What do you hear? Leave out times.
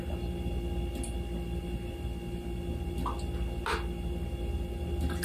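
Small handling sounds at a dining table.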